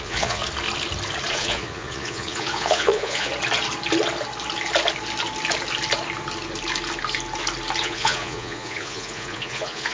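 Cold water running from a tap into a bathroom sink while a soapy bucktail is rinsed under the stream by hand, with small irregular splashes. The rinse washes dishwashing detergent out of the deer hair.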